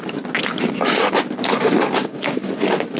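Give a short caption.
Close-up eating sounds: chewing with irregular crunches throughout, from a meal of soy-sauce chicken thigh, rice and raw cucumber eaten by hand.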